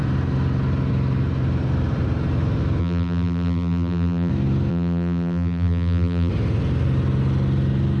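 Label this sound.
aircraft engine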